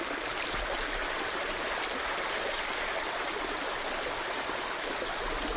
成功里, 埔里鎮, Nantou County - Stream sound
Walking along the river
Nantou County, Taiwan, 20 April